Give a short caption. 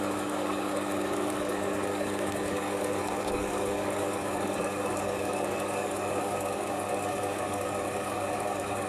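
Shop-made milling attachment on a Myford ML7 lathe running: its 200 W 220 V DC treadmill motor drives the spindle by belt with a steady hum and whine, while a 12 mm HSS three-flute end mill cuts a hard steel bar.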